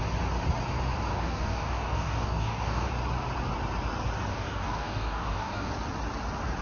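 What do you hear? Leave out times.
Street traffic noise on a wet city road: a steady wash of passing cars. It grows louder.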